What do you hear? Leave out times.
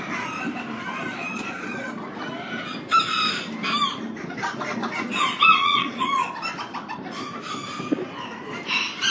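Miniature chickens calling: roosters crowing and hens clucking.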